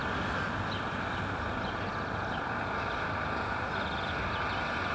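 Steady street traffic noise from cars on a town road, even in level with no single pass-by standing out.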